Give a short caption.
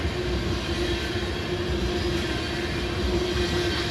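Loaded freight train of tank cars rolling past close by: steel wheels rumbling and clacking over the rails, with a steady humming tone throughout and an occasional sharp clank.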